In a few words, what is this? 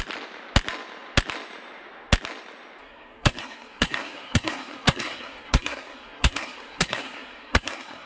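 rifle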